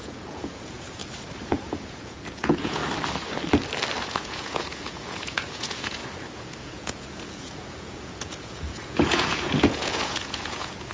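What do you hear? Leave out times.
Hands squeezing and crumbling reformed gym chalk mixed with cornstarch, giving a steady crackle of crunching, squeaking powder.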